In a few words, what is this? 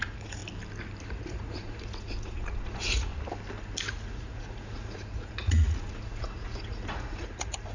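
cutlery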